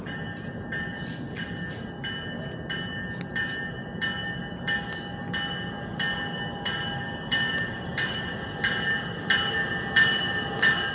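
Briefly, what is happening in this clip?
Metra Electric Highliner electric train approaching and pulling in alongside the platform.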